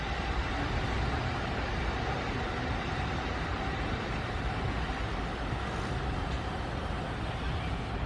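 JNR Class C61 steam locomotive C61 2 moving slowly while hauling passenger coaches, giving a steady rumble and hiss.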